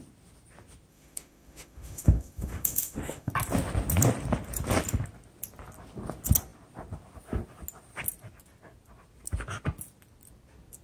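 A beagle clambering across fabric couch cushions and a blanket to a plush toy: soft rustles, thumps and clicks, with a denser stretch of breathy snuffling noise near the middle as it noses the toy.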